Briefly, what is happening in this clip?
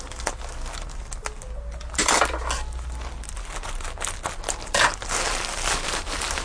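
Thin plastic mailer bag crinkling and tearing as it is ripped open by hand.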